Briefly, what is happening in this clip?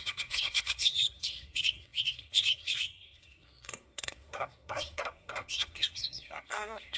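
Javan myna singing.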